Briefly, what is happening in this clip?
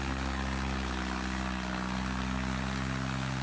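New Holland 3630 tractor's three-cylinder diesel engine running steadily, even and unbroken, while it tows a fully loaded trolley.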